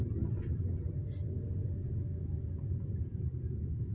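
Steady low rumble of a tour bus on the move, heard from inside the cabin: engine and road noise.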